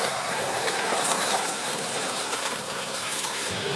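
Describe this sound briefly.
Small tracked MTT skid-steer vehicle running over snow, with its drive and tracks going and wind noise on the microphone.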